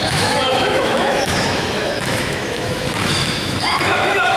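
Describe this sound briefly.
Basketball game in a large gym: a ball bouncing on the hardwood court amid sharp knocks and players' shouted calls, echoing in the hall.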